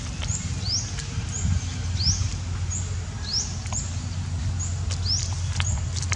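Dry leaf litter crackling and rustling in scattered clicks as macaques walk and handle food, over a steady low hum. A high, rising chirp repeats about once a second throughout.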